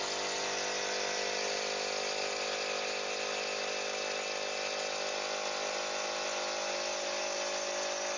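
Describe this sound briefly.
Mollar CIDR12150U 12-volt cordless impact driver hammering a long 8 cm wood screw into jati Belanda wood without a pilot hole.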